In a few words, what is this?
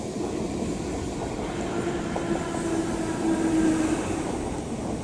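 electric train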